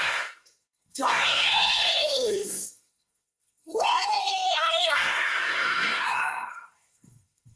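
Two long, loud, high-pitched shouts from one voice. The first rises and falls in pitch over about two seconds; the second, about four seconds in, slides down and trails off into a long hissing 'sss', like a drawn-out 'yasss'.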